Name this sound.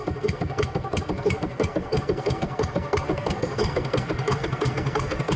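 engine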